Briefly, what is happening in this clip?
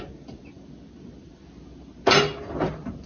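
Pre-cooked chicken breasts being torn and handled on a wooden cutting board: a few soft knocks and taps.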